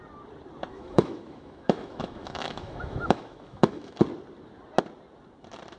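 Aerial fireworks bursting: about half a dozen sharp bangs at irregular intervals, with a stretch of crackling about halfway through.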